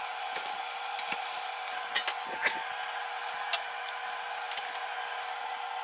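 Hand snips cutting a small strip of thin sheet steel, then a few scattered metallic clicks and clinks as the metal pieces are handled and set down on a wooden bench, over a steady electrical hum.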